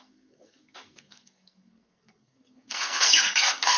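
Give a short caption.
Cordless drill drilling and screwing through white melamine board into solid pine. It runs in clusters of short trigger bursts.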